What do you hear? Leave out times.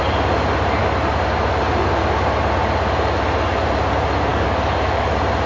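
Steady railway station and street ambience: a constant low hum and rumble.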